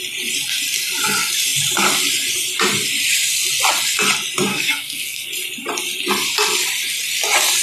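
Sliced chayote, onion and tomato sizzling in oil in a nonstick frying pan while a metal spoon stirs them. Scattered clicks and scrapes come from the spoon against the pan.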